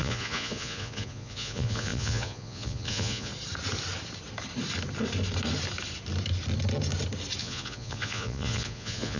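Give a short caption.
A sheet of A4 coloured paper being folded and creased by hand on a table: irregular rustling, crinkling and scraping of the paper, with soft low thumps.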